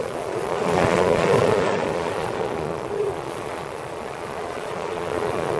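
Small sea waves breaking and washing up over a sandy shore, the wash swelling about a second in, easing off, then building again near the end.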